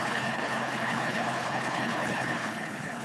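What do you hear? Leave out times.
The tub grinder's 650-plus-horsepower Cummins diesel engine running steadily.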